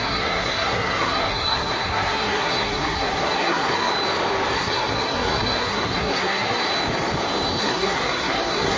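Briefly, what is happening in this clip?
Jet engines of a FedEx Boeing 767-300F freighter running close by.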